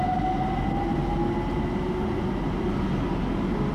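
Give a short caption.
Class 378 Electrostar electric train heard from inside, running with a steady rumble while its traction motors whine, the whine rising in pitch as the train picks up speed.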